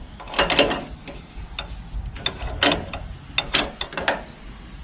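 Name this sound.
hand tools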